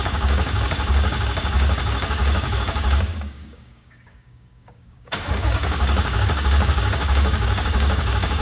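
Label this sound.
car engine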